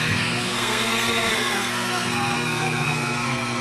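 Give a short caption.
Small rotary tool (Dremel) spinning a polishing wheel against a Zippo lighter's metal case.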